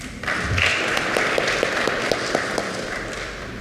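Applause from a congregation after a sung solo, starting about half a second in, with several louder single claps standing out, dying away by about three seconds in.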